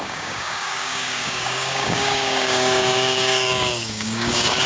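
Hyundai Galloper SUV's engine working hard at high revs as it ploughs through deep snow. A rushing hiss comes first, then the engine note rises and holds, drops about four seconds in, and climbs again.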